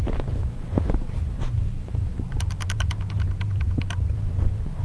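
Pomeranian chewing and gnawing on a fleece blanket: scattered clicks of its teeth over a constant low rumble, with a quick run of about ten clicks a little past halfway.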